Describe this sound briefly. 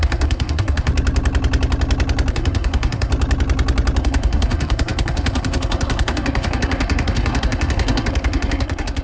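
Inboard engine of a wooden fishing boat running steadily under way, a rapid, even beat of exhaust pulses over a low hum.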